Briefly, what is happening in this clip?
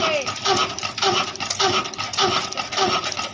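Large-flywheel stationary diesel engine running slowly.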